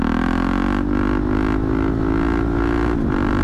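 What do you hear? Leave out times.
KTM Duke 690 single-cylinder engine, fitted with an Akrapovic exhaust and a GPR decat link pipe, pulling hard through the gears under way. Its pitch climbs steadily and falls back at each upshift, several times over.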